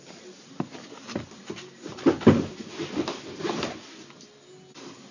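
Bare feet thumping and knocking on carpeted stairs as someone climbs them right past the microphone: a run of soft, irregular thuds over a few seconds, loudest about halfway through, then one last knock near the end.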